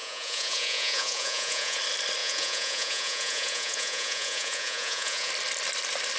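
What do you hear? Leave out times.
Skin-on chicken thighs sizzling as they sear in hot oil, a steady crackling hiss.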